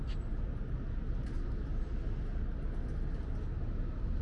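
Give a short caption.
Steady rumble of road traffic, cars and buses running along a busy city street.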